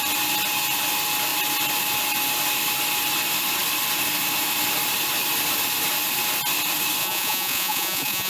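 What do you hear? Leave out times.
Horizontal band sawmill running steadily as its blade saws lengthwise through a large log, a constant hiss of sawing with a steady whining tone over it.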